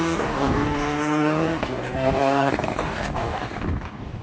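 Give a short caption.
Rally car engine revving hard on a gravel forest stage, its pitch climbing and dropping in steps with each gear change.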